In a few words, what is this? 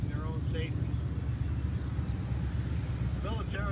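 vehicle engine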